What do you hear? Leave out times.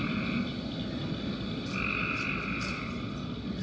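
Frog chorus.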